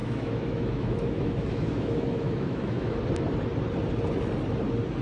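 Automatic tunnel car wash heard from inside the car's cabin: a loud, steady rumble of the wash machinery and water spray on the car, with a steady droning tone running throughout.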